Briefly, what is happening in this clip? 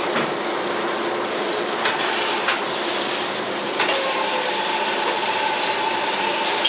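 Bronze-melting crucible furnace running: a steady rushing noise with a low hum, broken by several sharp metal clanks from foundry tools.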